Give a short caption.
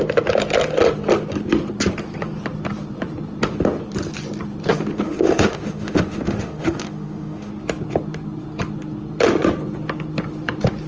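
Kitchen prep handling sounds.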